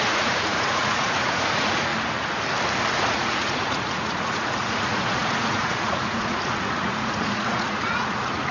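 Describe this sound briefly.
Steady rushing wash of river water lapping at a sandy shore, with a faint, steady low hum from a distant motorboat underneath.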